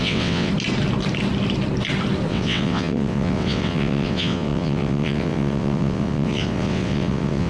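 Close mouth sounds of someone eating saucy chicken wings: chewing with irregular wet smacks and clicks of the lips.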